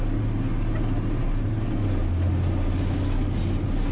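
Massey Ferguson 8210 tractor engine running steadily under way, its note dropping slightly about two seconds in.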